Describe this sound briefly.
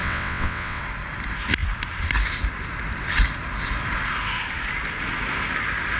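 Aircraft engine droning at the open jump door.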